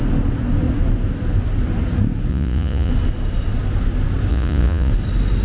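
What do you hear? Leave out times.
Steady, loud road traffic: cars and buses running past in a dense low rumble.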